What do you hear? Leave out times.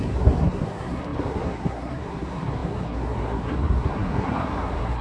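Narrowboat's engine running steadily as the boat moves along.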